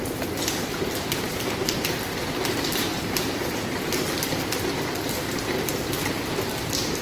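Water dripping and splashing from leaks in a building's roof: a steady patter with sharp, irregular drips several times a second.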